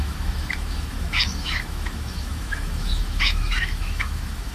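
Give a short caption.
Short high-pitched animal calls in scattered clusters of quick chirps, over a low steady hum.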